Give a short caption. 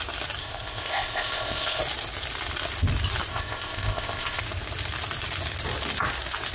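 Tacos frying on a griddle: a steady sizzling hiss.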